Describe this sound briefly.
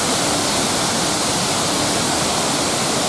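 Steady, even rush of flowing water, with no breaks.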